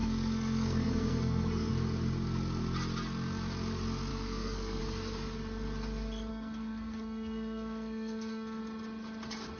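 Hydraulic scrap metal baler running as its ram pushes a compressed bale out of the chamber: a steady machine hum with a deep heavy drone under load that drops away about two-thirds of the way through.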